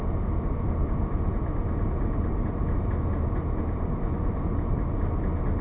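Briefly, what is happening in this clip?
Cummins ISC straight-six diesel of a 2002 Blue Bird CS transit bus running under way, heard from inside the cabin with road noise.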